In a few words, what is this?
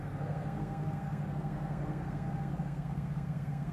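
diesel locomotive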